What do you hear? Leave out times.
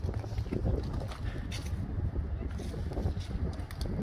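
Wind buffeting the camera microphone, a steady low rumble.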